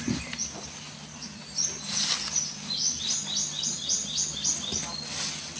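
A bird calling outdoors, a quick run of about nine high chirps in the middle, with a few scattered chirps before it. Two soft rustles and a low thump near the start are mixed in.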